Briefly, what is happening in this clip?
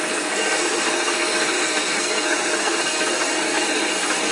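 Electric stand mixer running at a constant speed, its motor giving a steady drone with a faint even whine as the twin beaters whisk sponge-cake batter to beat out the lumps.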